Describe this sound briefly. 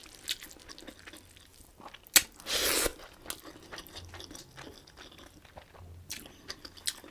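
Close-miked eating of rice and curry taken by hand.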